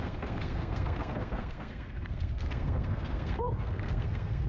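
Mountain bike ridden fast down a dirt jump track: wind buffeting the microphone as a steady low rumble, with the bike's chain and frame rattling in many short clicks. A brief squeak about three and a half seconds in.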